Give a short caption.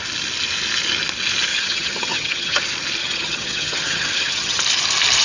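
Food frying in hot oil over a campfire.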